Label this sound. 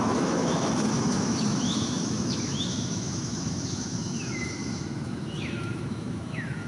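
bird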